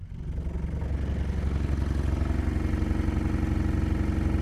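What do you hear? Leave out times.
Car audio subwoofers playing a 23 Hz test tone as a burp for a clamp test.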